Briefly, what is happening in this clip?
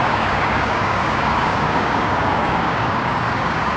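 Street traffic: cars and a pickup truck driving past close by, a steady wash of engine and tyre noise.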